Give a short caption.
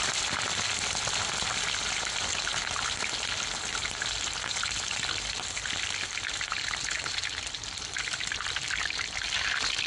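Food frying in hot oil: a steady sizzle thick with fine crackles and pops.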